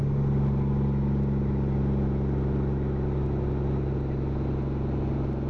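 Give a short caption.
Truck engine running steadily while driving, heard from inside the cab with road noise underneath.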